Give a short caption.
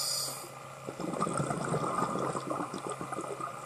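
Scuba diver breathing through a regulator underwater: a short hiss on each inhale.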